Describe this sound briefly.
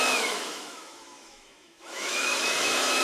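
KIMO 20V cordless handheld blower running, a steady whine over airy noise.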